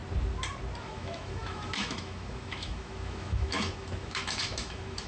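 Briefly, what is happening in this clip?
Metal tools and drivetrain parts clinking and knocking while a scooter's belt drive is taken apart: about ten separate sharp clinks, some in quick pairs, over a steady low hum.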